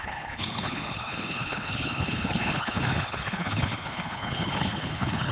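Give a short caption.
Electric motor of a radio-controlled Ferrari F1 model car whining as it drives, the pitch rising and falling with speed.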